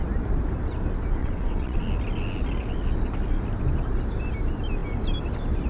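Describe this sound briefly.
Steady low outdoor background noise.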